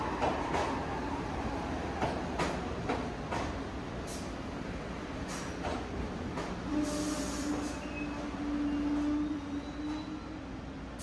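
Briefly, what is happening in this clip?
New York City subway train running through the station.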